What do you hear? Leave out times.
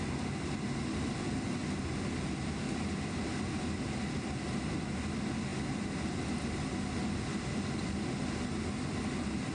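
Cabin sound of a Boeing 737-900 taxiing, its CFM56-7B turbofan engines running at taxi power: a steady low drone with a thin, steady high whine above it.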